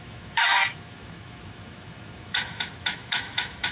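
A short blip of sound just under a second in, then, from about halfway, a quick run of sharp clicks, about four a second: the key-click sounds of a touchscreen device's on-screen keyboard as keys are tapped.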